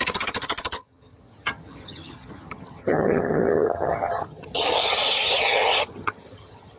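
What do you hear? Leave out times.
Workshop sounds in quick succession: scattered scrapes, knocks and clinks of metal parts being handled.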